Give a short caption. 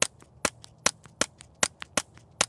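Suppressed .22 LR pistol fired rapidly with CCI standard-velocity rounds.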